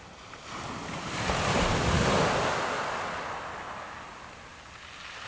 內埤灣, 南方澳, Su'ao Township - Sound of the waves
Sound of the waves, At the beach
Zoom H6 MS+ Rode NT4